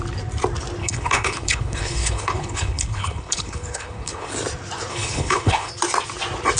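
Close-up eating: chewing a mouthful of rice and beef soup, with scattered sharp clicks and smacks as a spoon is worked against the bowl and tin, the loudest about five and a half seconds in.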